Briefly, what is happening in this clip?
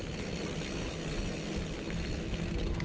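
Mountain bike rolling down a loose gravel track.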